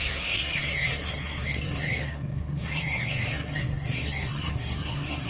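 Boat outboard motor running steadily at trolling speed, with a high, wavering whine coming and going over it.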